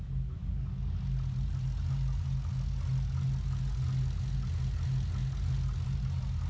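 Holden Commodore VE SS ute's LS V8 idling through race-pipe exhaust with a loping idle from its new 'phantom cam' tune, still warming up. It is a steady, loud, deep rumble with an uneven pulse underneath.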